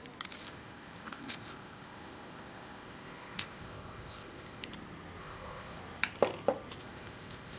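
Sharp light clicks and taps of a spoon and glass bowl against a stainless steel plate as semolina is added to flour: two close together near the start, one around the middle, and a small cluster about two-thirds of the way in. A faint steady hum runs underneath.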